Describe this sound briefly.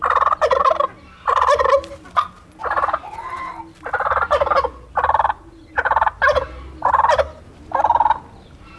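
Fowl calling in turn. First comes a fast run of clucks.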